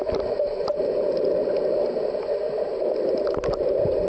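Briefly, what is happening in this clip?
Muffled underwater noise heard through a submerged camera.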